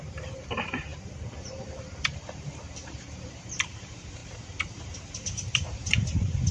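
Scattered light clicks and taps of chopsticks against a ceramic bowl while eating, a few strokes a second at most, with low handling and chewing noise that grows louder near the end.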